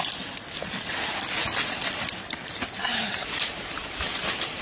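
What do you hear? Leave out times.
Leaves and branches of a star apple tree rustling as a person climbs up into it, with irregular sharp snaps and taps of twigs and bark throughout.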